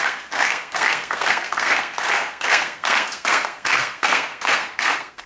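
Hands clapping in a steady rhythm, about three claps a second.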